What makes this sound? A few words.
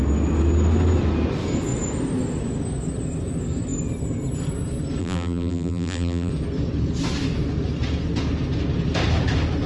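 garbage truck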